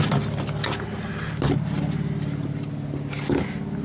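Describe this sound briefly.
Scattered sharp clicks and knocks of small parts and wire connectors being handled while fitting a generator's control panel, over a steady low hum.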